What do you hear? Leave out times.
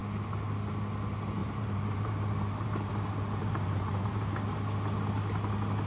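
CAT D6R XL crawler dozer's diesel engine running steadily with a constant low hum, getting gradually louder through the stretch.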